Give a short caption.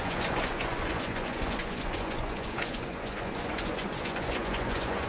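Steady rain falling, with many small drop hits throughout.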